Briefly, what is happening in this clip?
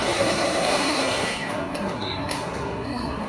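A sharp click.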